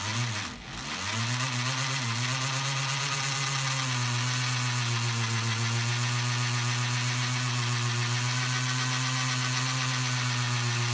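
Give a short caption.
Hand-held electric drill with a diamond-tipped bit boring into Pamukkale marble, the motor speeding up and slowing down in a series of short bursts with brief stops.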